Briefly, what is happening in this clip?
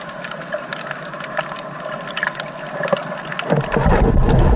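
Underwater sound from an action camera on a coral reef: a constant fine crackle of clicks, typical of snapping shrimp, over a steady hum.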